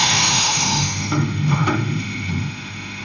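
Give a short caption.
Automatic circular-saw cut-off machine cutting wooden blocks to length: the electric motor hums steadily while the blade makes three long cutting passes through the wood. Between cuts there are quieter gaps with a few short clacks.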